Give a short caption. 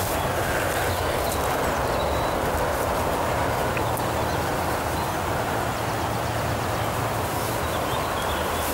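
Steady rushing background noise in an open field, with a few faint short chirps, likely birds, and scattered soft clicks.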